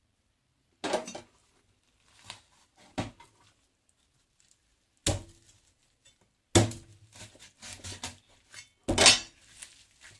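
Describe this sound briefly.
Meat cleaver chopping raw chicken into pieces on a plastic cutting board.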